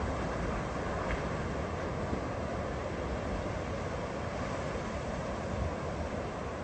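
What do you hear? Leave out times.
Ocean surf washing and breaking, with wind on the microphone adding a low rumble.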